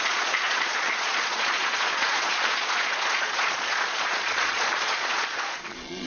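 A large audience applauding, steady dense clapping that dies away about five and a half seconds in.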